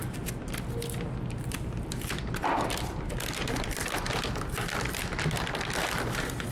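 Plastic anti-static bag crinkling and crackling as a graphics card is handled and slid out of it. There are a few scattered crackles at first, then a dense run from a little under halfway through.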